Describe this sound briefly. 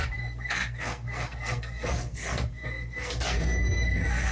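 Traxxas TRX-4M micro RC crawler creeping over a course: a faint whir of its small electric motor and gears, with irregular clicks and knocks as the tyres and chassis meet the obstacles.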